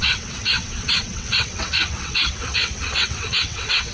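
A dog panting faintly, about two and a half quick, even breaths a second.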